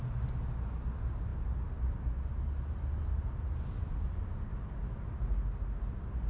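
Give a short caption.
City road traffic: a steady low rumble of passing vehicles.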